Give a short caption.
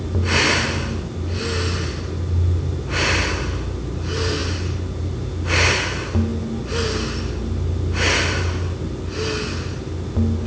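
A person's forceful breathing in a steady rhythm.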